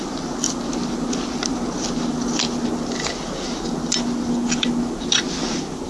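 A knife whittling off the protruding handle end and yellow cedar wedge at the top of a fire axe's eye. Faint, irregular sharp cuts and snaps as slivers of wood come away, about seven in all, the sharpest about halfway through.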